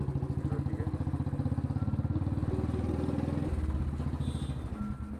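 Motorcycle engine running with an even, rapid exhaust pulse. The engine note changes about three and a half seconds in.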